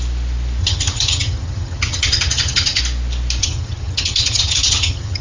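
Typing on a computer keyboard: short runs of quick keystrokes with brief pauses, stopping shortly before the end. A steady low hum runs underneath.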